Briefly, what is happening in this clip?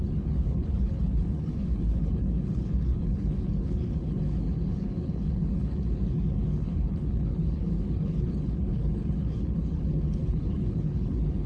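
Cabin noise of an Airbus A321 taxiing after landing: the engines and rolling airframe give a steady low rumble with a faint even hum above it.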